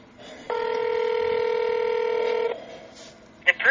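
Telephone ringback tone heard through the phone line: one steady ring about two seconds long, the sign that the call is ringing through to the line it was passed to. Near the end a recorded message voice begins.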